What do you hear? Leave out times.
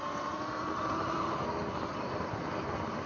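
Sur-Ron X electric dirt bike under way: a motor-and-drive whine whose pitch rises and falls with speed, over wind and tyre noise.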